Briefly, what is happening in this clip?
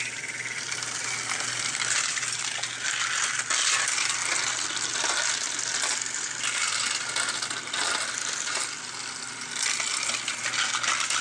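Small toy car running along snap-together flexible plastic track and over 3D-printed bumpy-road and water-splash ramp pieces: a continuous rattling clatter of dense, irregular clicks, with a faint steady hum underneath.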